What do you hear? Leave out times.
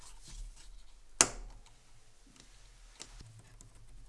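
Small plastic wire connectors being handled and pushed into a 3D printer's Z limit switch and Z stepper motor, with rustling and a few light clicks.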